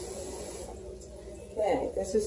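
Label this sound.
pouring liquid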